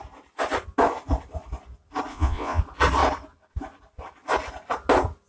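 Chalk writing on a chalkboard: a run of short, irregular strokes as words are written, with brief pauses between them.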